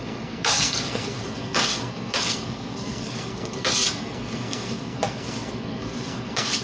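Metal tongs clinking against a stainless steel tray as fried potato wedges are moved about, about six sharp clinks spaced unevenly.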